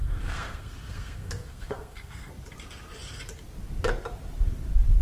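Handling on a metal lathe: a few scattered light clicks with faint rustling, then two clicks as a small can is set down on the lathe about four seconds in, and a cluster of knocks ending in a heavier thud near the end.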